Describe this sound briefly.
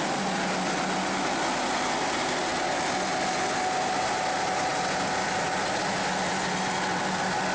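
Engine of a heavy farm vehicle running at a steady speed while it drives slowly, a loud, even drone with a steady hum.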